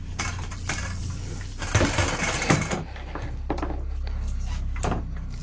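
Boat engine running with a steady low hum, and a burst of noisy clatter with sharp knocks about one and a half to two and a half seconds in.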